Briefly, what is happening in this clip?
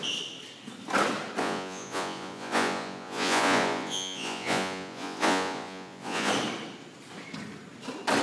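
Squash rally.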